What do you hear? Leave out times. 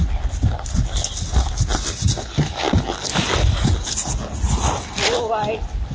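Hoofbeats of a young horse cantering over dry pasture turf.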